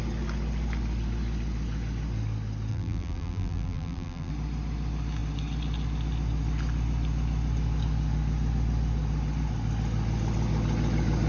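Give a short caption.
2021 Dodge Charger R/T's 5.7-litre Hemi V8 running loud and steady through an exhaust with the mufflers and catalytic converters deleted.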